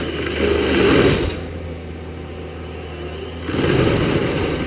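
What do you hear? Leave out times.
Cat compact track loader's engine running with a steady hum, and its forestry mulcher drum grinding into a stump and brush in three loud spells.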